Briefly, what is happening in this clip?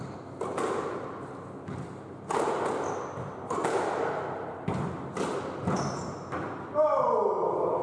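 A continuous squash rally.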